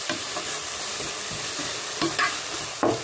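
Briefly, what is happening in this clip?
Chopped onion and tomato frying in oil in a kadai with a steady sizzle.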